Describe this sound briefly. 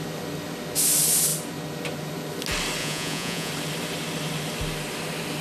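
Small handheld butane torch.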